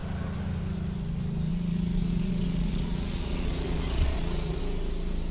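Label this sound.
motor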